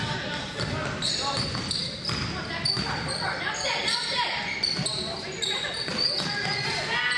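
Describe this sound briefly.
Basketball game in a gymnasium: a ball bouncing on the hardwood court under steady, indistinct shouting from players and spectators, with the echo of a large hall.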